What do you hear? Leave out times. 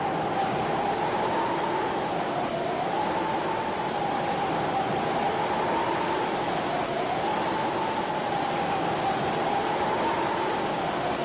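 Heavy rain pouring down in a steady downpour.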